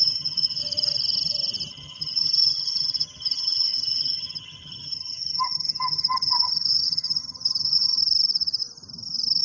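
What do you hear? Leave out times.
Night forest ambience.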